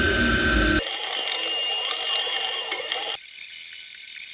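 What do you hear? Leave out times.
A modified Tevo Little Monster delta 3D printer running as it draws its prime line and starts printing: a steady mechanical whir with thin, high, even whining tones.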